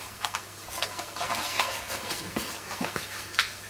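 Large card-paged lift-the-flap book being handled and a page turned: faint scattered ticks and paper taps, the sharpest near the end.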